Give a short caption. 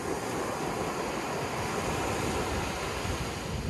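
Ocean surf.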